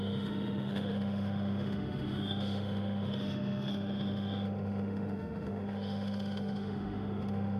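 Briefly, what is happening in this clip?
Pedestal drill motor running with a steady low hum as it spins a motorbike exhaust valve.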